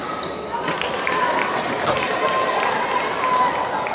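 Badminton rally: sharp racket hits on the shuttlecock about a second apart, and shoes squeaking on the court floor as the players move and lunge.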